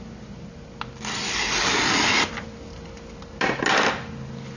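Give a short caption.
A sheet of paper sliced with a sharp Shureido kama blade.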